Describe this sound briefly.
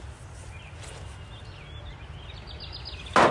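Metal shovel blade chopping into garden soil.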